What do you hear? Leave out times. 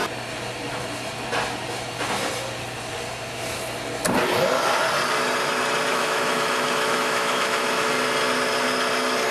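Vertical milling machine's spindle motor running with a steady hum while drilling a 1/4 inch hole in a metal block.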